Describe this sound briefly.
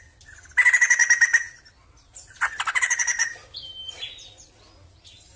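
Sumatran laughingthrush (poksay jambul Sumatera) calling.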